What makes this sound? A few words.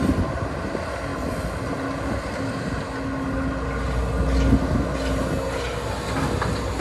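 demolition machinery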